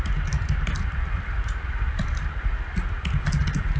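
Slow, irregular keystrokes on a computer keyboard as a short command is typed, one key at a time.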